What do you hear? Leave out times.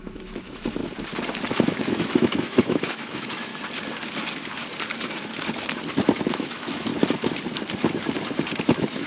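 Crunching, rattling rolling noise of a dog scooter's wheels running over a rough gravel forest track, with many small irregular clicks and crackles.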